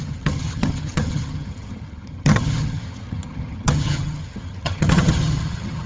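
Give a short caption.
Aerial fireworks display: shells bursting in quick succession, dozens of sharp bangs with rumbling echoes between them.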